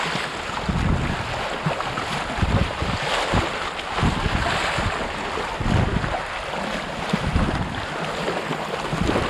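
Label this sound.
wind and water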